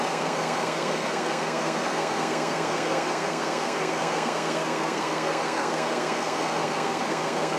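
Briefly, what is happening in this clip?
Steady drone of a light piston airplane's engine and propeller, heard inside the cockpit in level flight: a few constant humming tones over a wash of rushing air.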